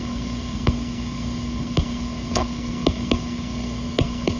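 Stylus tip tapping on a tablet's glass screen while writing by hand: about seven sharp, irregularly spaced clicks over a faint steady hum.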